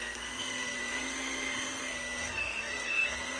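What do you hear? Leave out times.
Electric hand mixer beating softened cream cheese in a bowl: the motor runs steadily throughout, its pitch dipping and rising slightly as the beaters work through the thick cheese.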